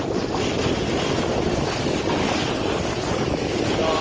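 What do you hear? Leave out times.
Wind buffeting the microphone over the steady rush and splash of water along the hull of a boat under way.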